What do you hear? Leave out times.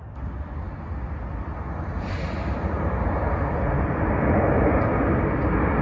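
A B-52 bomber's eight TF33 turbofan jet engines at full power, growing louder as it climbs out and passes overhead.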